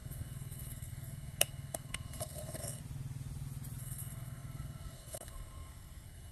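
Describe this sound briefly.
Hand food preparation: a few light clicks and taps.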